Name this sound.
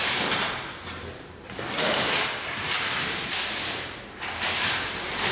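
paper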